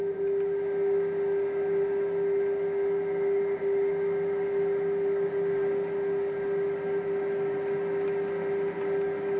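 Sawmill machinery running with a steady pitched hum, which cuts off suddenly near the end.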